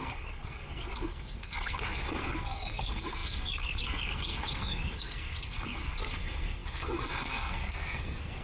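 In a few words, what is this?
wading water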